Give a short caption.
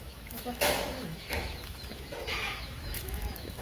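Bird calls, among them fowl.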